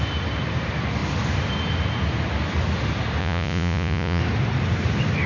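Steady low rumble of outdoor background noise, with a brief faint high chirp about five seconds in.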